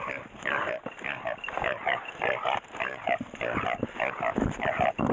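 Wild boar squealing and grunting over and over while a hunting dog holds it, with a few heavy bumps near the end.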